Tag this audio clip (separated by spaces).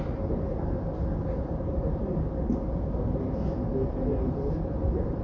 atmosphere background background-sound Hospital